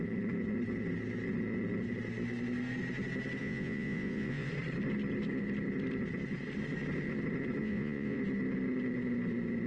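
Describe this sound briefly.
Motorcycle engine running on a winding road, its revs rising and falling slowly, with wind noise and a steady high whine throughout.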